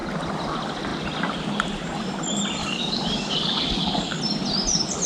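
Steady rush of a high, fast-flowing river, with a small songbird singing faintly in the second half: short runs of high chirps that step downward.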